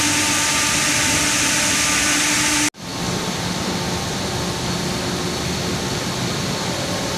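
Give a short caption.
Automatic bus-wash gantry running on a bus: rotating brushes and water spray give a loud, steady hiss over a low, even machine hum.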